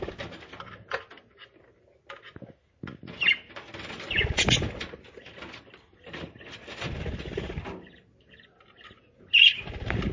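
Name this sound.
budgerigar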